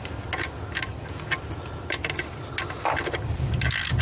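A hand ratchet and socket clicking as it turns the nut on an alternator's output terminal stud: scattered, irregular clicks, with a louder short rattle near the end.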